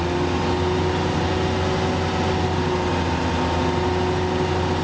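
Komatsu HM300/400 articulated haul truck's diesel engine held steady at about 1550 rpm in drive against the engaged parking brake, heard from inside the cab: an even drone with the truck standing still, as a parking brake check.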